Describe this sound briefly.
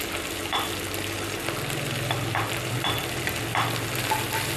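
Shallots, garlic and chilies sizzling steadily in hot oil in a wok, with sharp knocks of a spatula now and then.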